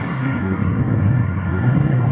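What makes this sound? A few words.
engine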